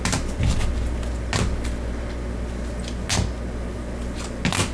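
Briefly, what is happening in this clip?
Scattered sharp clicks and taps, about a dozen at irregular intervals, over a faint low steady hum.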